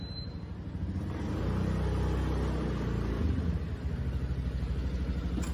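A motor vehicle engine running steadily, with a couple of sharp clicks near the end.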